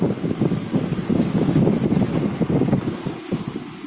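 Wind buffeting the microphone at the open window of a moving car, a low rumbling rush with rapid flutter that eases off near the end.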